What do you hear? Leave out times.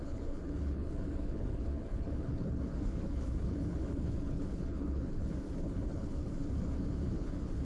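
Steady rumble of a car being driven: low road and tyre noise with a faint steady hum.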